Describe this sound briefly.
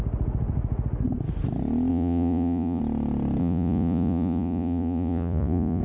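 Motorcycle engine running on the move under heavy wind rumble on the microphone.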